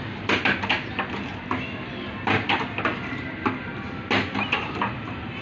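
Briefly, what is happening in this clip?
Plastic bottles being flipped and landing on a concrete floor, a string of sharp, irregular knocks and clacks as two bottles hit down again and again.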